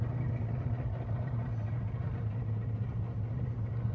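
Boat motor running steadily, a constant low drone with a rushing haze over it.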